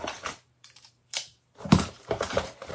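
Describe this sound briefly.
Plastic shrink wrap being torn off a cardboard trading-card blaster box and crumpled, crinkling and crackling in irregular bursts with a few sharp snaps.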